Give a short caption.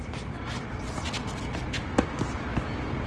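Tennis ball impacts on a hard court.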